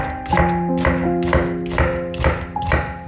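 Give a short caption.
A chef's knife dicing an onion on a wooden cutting board.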